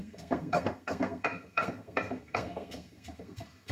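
Wooden pestle pounding in a bowl, mashing ingredients for gazpacho majado: a run of sharp knocks about three a second, some with a short ring from the bowl.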